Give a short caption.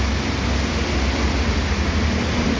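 Heavy rain pouring steadily on a city street, with the low rumble of cars, motorcycles and a truck driving through the downpour.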